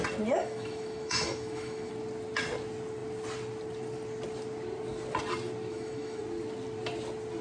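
Wooden spoon stirring a thick, creamy pasta in a metal skillet, knocking sharply against the pan a few times, about half a second, one and a half, nearly two and a half and five seconds in, with lighter scrapes and taps between. A steady hum runs underneath.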